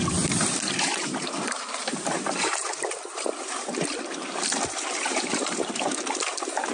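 Water trickling and lapping around a small fishing boat, with scattered light clicks and knocks.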